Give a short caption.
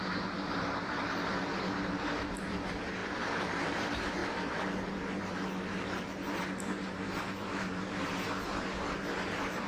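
A machine hum running steadily and evenly, a constant low drone over a hiss, like a motor running without change.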